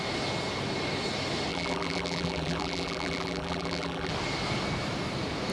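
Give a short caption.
Boeing 787-9's Rolls-Royce Trent 1000 jet engines at approach power on final approach to landing.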